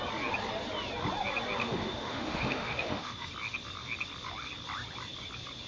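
Animal calls: short chirps repeating in clusters over a steady high whine.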